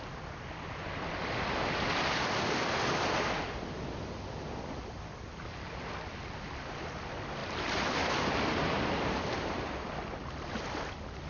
In the beach, Sound of the waves
Zoom H2n MS +XY